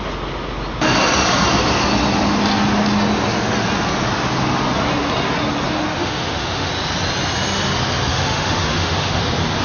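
Steady city street traffic noise, louder from a sudden jump about a second in, with a faint high whine over it later on.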